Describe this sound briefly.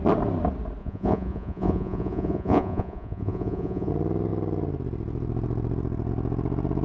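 Yamaha MT-10's crossplane inline-four running through a de-catted full exhaust system.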